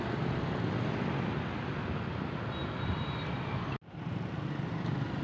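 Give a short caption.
Street traffic of motorbikes and scooters passing by, a steady engine and road noise with no single standout event.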